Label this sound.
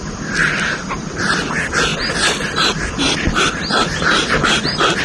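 dog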